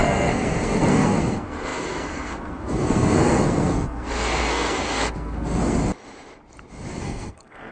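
Rushing noise close on the microphone in surges about a second apart, with a low rumble that cuts off about six seconds in.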